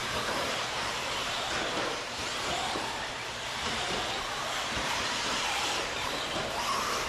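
A field of 1/8-scale electric RC truggies racing, their brushless motors whining and sliding up and down in pitch as they accelerate and brake, over a steady hiss.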